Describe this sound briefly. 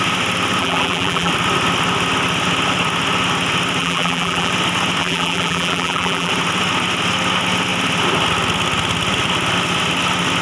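Belt-driven grass chopper and hammer mill running at speed, a loud, steady mechanical drone of its power unit and spinning rotor, while grass stalks are fed through it and chopped.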